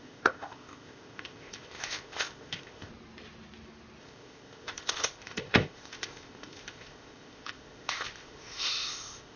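Small plastic handling sounds: sharp clicks from a plastic drill storage pot and its flip lid, crinkling of small plastic bags of diamond-painting drills, and a brief rattling rush near the end as the drills pour into the pot.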